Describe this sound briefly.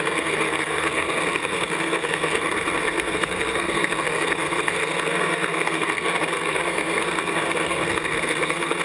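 Parallax ELEV-8 quadcopter's brushless motors and propellers whirring steadily in a hover, heard from a camera mounted on the airframe, with several steady tones held throughout.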